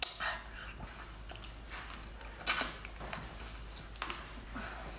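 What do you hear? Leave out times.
Wet mouth sounds of someone eating raw sea cucumber dressed in chili oil: chewing, smacking and sucking at a piece held to the mouth. It comes as a run of short wet clicks.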